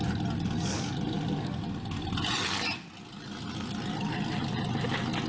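Vehicle engine running, dropping off suddenly about three seconds in and then building back up, with a short hiss just before the drop.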